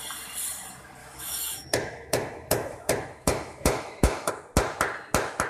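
Claw hammer striking steadily, about three sharp blows a second, starting a little over one and a half seconds in; before the hammering, a hissing scrape.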